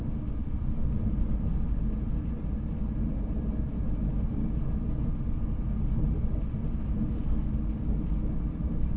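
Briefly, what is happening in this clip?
Steady low rumble of wheels on track heard inside a coach of an InterCity 225 train running at speed.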